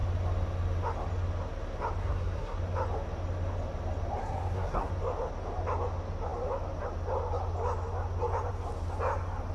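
A dog barking repeatedly, the barks spaced out at first and coming thick and fast in the second half, over a steady low hum.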